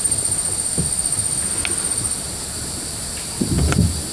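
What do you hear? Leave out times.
Rainforest insects calling in a steady high chorus.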